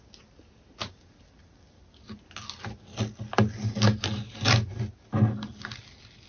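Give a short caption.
Masking tape being peeled off painted wood: short crackling tears and rustles in several bursts.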